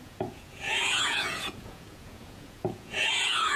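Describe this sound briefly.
Santoku knife blade drawn across a leather strop loaded with 1-micron diamond emulsion.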